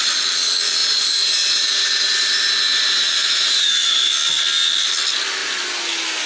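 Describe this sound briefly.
Angle grinder with a cutting disc running at speed, cutting through a heavy, rusty steel beam with a steady high whine.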